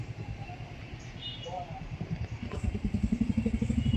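A motor vehicle's engine running nearby, growing louder about halfway through as it approaches.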